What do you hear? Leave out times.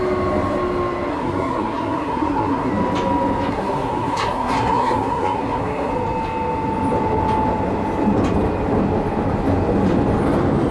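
Cabin running sound of a Keikyu 1000 series (1890 subseries) electric train.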